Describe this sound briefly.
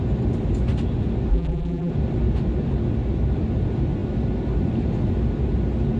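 Steady low rumble of engine and airflow noise inside the cabin of an Airbus A320neo on its approach to land, with a few faint clicks.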